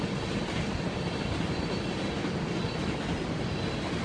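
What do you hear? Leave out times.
Loaded crude-oil tank cars of a freight train rolling steadily past, their wheels clacking over the rail joints, with a thin steady high squeal from the wheels on the rails.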